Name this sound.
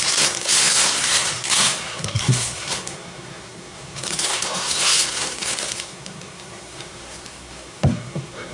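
plastic bag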